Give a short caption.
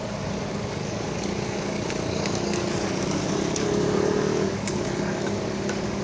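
Metal spatula stirring noodles as they cook in liquid in a wok.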